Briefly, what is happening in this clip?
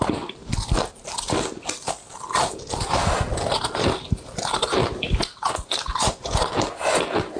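Close-miked chewing and crunching of soft, powdery freezer frost: a fast, irregular run of crisp crunches.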